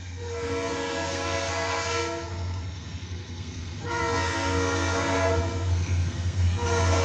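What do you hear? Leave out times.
Diesel freight locomotive horn sounding five blasts for a grade crossing, the last four in the long-long-short-long crossing pattern. Under the horn.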